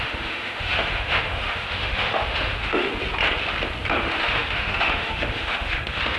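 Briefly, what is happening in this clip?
Shovels and a pick digging into earth and rubble on a stone church floor: a string of irregular scrapes and thuds as several diggers work at once.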